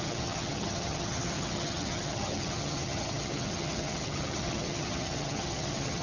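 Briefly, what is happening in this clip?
Spring-fed waterfall pouring out of a cave mouth in a rock bluff: a steady, unbroken rush of falling water.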